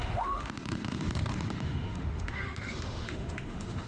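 Aerial fireworks shells bursting, with a low booming rumble and a dense crackle of many sharp pops that is strongest in the first two seconds and then eases off.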